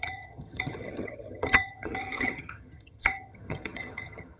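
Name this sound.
dishes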